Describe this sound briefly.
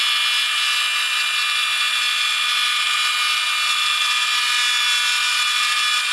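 Atlas metal lathe running under a cut, a steady high whine made of several fixed tones with no clear rhythm.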